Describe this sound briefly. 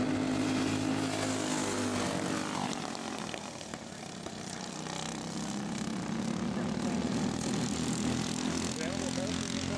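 Racing kart engines at speed.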